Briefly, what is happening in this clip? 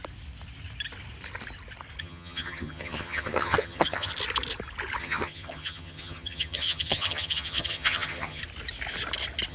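Bare feet splashing and squelching through shallow muddy water and wet grass, step after step.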